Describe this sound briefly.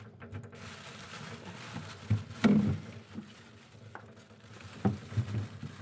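Scattered knocks and rustling as plastic-bagged vegetables are handled in a refrigerator's crisper drawer.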